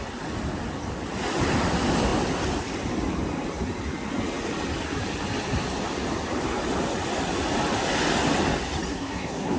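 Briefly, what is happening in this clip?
Gulf of Mexico surf.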